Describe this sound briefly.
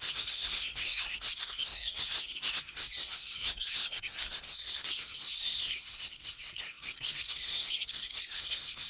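Bird-lure recording of noisy, agitated sooty-headed bulbul (kutilang) calls mixed with chirps of assorted small birds: a dense, loud chatter of high calls.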